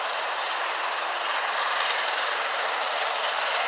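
A1 Pacific steam locomotive 60163 Tornado, a three-cylinder engine, working hard as it accelerates uphill at a distance. Its exhaust blurs into a steady rushing sound that slowly grows louder as it approaches.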